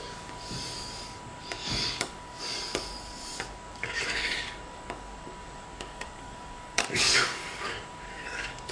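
Breath and mouth noises: short hissing puffs, with light clicks and rustles from a person signing with hands and mouth without voice. The loudest puff comes about seven seconds in, and a faint steady high tone runs underneath.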